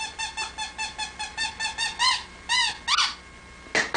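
A fast run of short, high squeaks, about seven a second, made to call a puppy, giving way to three louder, slower squeaks. Hand claps start near the end.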